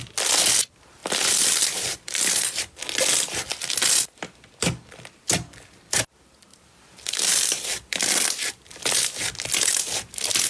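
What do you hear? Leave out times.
Hands squeezing and pressing a bubble-filled slime, giving loud crackling, squelching bursts.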